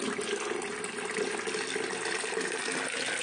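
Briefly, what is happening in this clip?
Water pouring out of a long rubber glove into a plastic pitcher.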